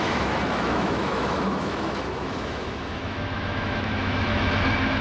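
Freight tank cars rolling past on the rails, steel wheels rumbling and clattering. After a cut about three seconds in, this gives way to a steadier low drone of approaching diesel locomotives, with a few faint steady tones over it.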